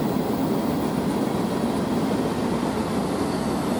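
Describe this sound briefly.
Freight train cars rolling past: a steady rumble of steel wheels on rail.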